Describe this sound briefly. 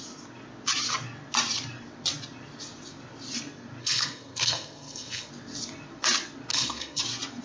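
Tarot cards being shuffled and handled: a string of irregular, crisp flicks and snaps.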